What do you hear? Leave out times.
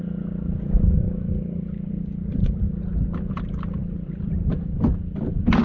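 Small fishing boat's engine running steadily.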